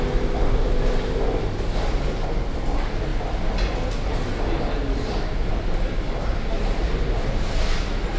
Brussels, Midi Station, homeless conversation